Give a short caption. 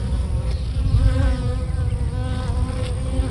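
Honeybees buzzing at a hive entrance: a steady hum of many bees flying in and out.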